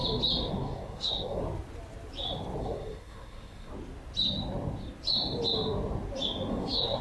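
A small bird chirping: short, high notes that drop slightly in pitch, repeated a few times half a second in two runs, the second starting a little after three and a half seconds in. A steady low background rumble runs beneath them.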